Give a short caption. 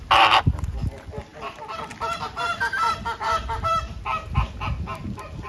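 A flock of birds honking.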